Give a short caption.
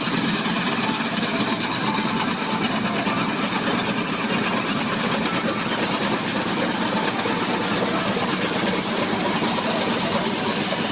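John Deere 5075E tractor-mounted combine harvester running close by, its diesel engine and harvesting machinery making a loud, steady mechanical noise.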